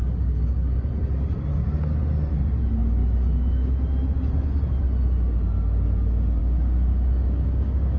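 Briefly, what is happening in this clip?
Cabin noise inside a moving city bus: a loud, steady low engine drone under road and tyre noise.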